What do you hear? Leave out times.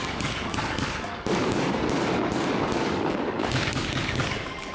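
Fireworks going off.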